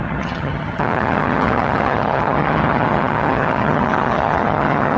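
Steady street traffic noise from passing cars, with no distinct tones. It jumps louder about a second in.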